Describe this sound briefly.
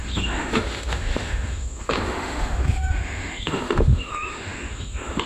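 Mountain bike climbing a rough dirt trail, its frame and parts rattling and knocking over the bumps throughout. A steady high drone of insects runs underneath.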